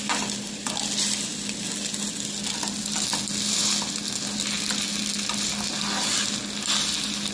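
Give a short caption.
Beaten eggs with onion leaves sizzling in a hot metal frying pan, with a slotted metal spatula scraping and tapping against the pan as it pushes the egg back together.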